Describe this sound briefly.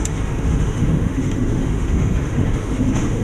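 Steady low rumble of a small aluminium fishing boat under way while trolling: wind on the microphone and the boat's motor running, with scattered light knocks and clicks from handling the rods.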